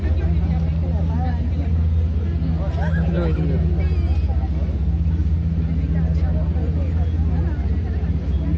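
A boat's engine running with a steady low drone, with people chattering indistinctly in the background.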